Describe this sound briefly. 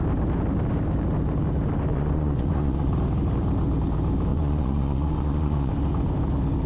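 Harley-Davidson Milwaukee-Eight V-twin pulling away from a stop on its Rekluse automatic clutch.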